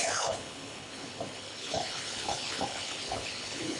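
Two quick clatters of a utensil against the pan at the start, then potatoes, onions and masala sizzling faintly in the pan on low flame with a few soft ticks, the spices being roasted (bhuna).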